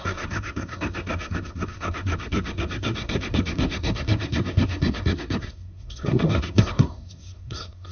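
Coin scraping the scratch-off coating of a lottery scratch card in fast, even back-and-forth strokes, with a brief pause about five and a half seconds in before a few more strokes near the end.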